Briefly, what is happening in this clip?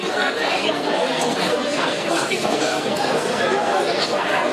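Crowd of spectators chattering, many voices overlapping at once, a steady hubbub.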